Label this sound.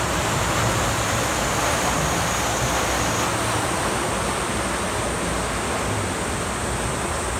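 rushing water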